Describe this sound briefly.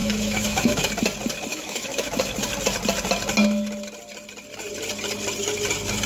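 Wire balloon whisk beating a dressing in a large stainless steel bowl, working the oil in: a rapid, continuous clatter of the wires against the metal.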